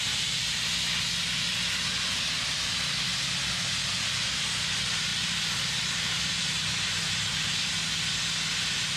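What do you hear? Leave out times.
Vapor-blasting nozzle (water, aggregate and high-pressure air) held against a concrete floor, giving a steady, unbroken hiss as it etches a narrow strip for line paint. A steady low hum runs underneath.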